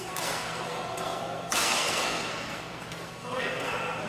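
Badminton play in an indoor hall: sharp hits, typical of rackets striking a shuttlecock, about half a second in and again near the two-second mark, over voices in the background.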